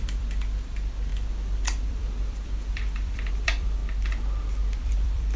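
Scattered small clicks and light taps of a screwdriver and screw working into an RC car's electric motor, with plastic kit parts handled, over a low steady hum.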